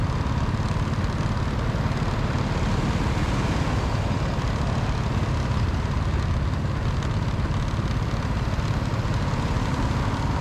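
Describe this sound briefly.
Steady driving noise from a road vehicle in motion: a constant low engine and tyre rumble with an even hiss over it, with no separate events standing out.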